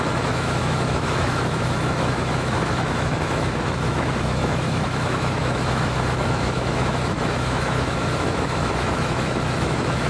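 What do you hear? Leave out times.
Honda CTX700N's 670 cc parallel-twin engine running steadily at highway cruising speed, about 70 mph, under a constant rush of wind and road noise on the bike-mounted action camera.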